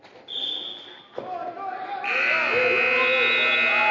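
Gym scoreboard buzzer sounding loud and steady from about two seconds in, over spectators' shouting voices; the buzzer marks the end of a wrestling period. A brief high tone sounds about half a second in.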